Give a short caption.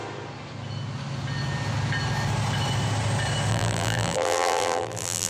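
Norfolk Southern freight train passing.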